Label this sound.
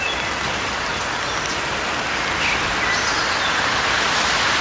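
rain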